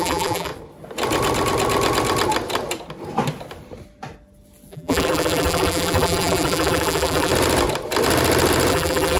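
Brother domestic sewing machine stitching a seam in several runs of a rapid, even rattle, stopping briefly as the fabric is turned. The longest and loudest run starts about halfway through.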